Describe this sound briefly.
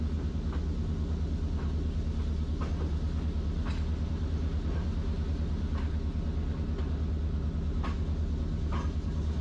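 CF7 diesel locomotive's EMD 567 prime mover running steadily under load as the train works up a grade, heard from close above the engine. It makes a constant deep hum.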